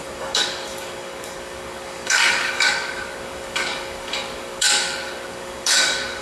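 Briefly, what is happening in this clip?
Metal parts clinking and knocking: a long steel bolt and washers being worked through the holes of a tubular steel handle and seat arm, about a dozen irregular sharp taps with short metallic ringing.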